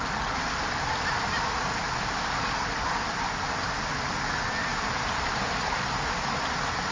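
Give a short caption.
Creek water running steadily over stones.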